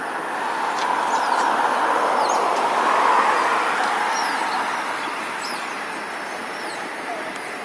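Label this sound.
traffic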